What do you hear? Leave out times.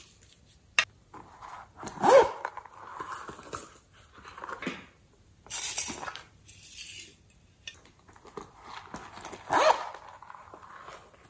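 Hands handling small plastic cases and a soft piping bag: irregular clicks, taps and short rustles as the containers are opened and emptied over a tray of slime.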